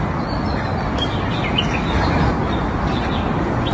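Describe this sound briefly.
Giant panda chewing bamboo leaves: a steady crunching and rustling.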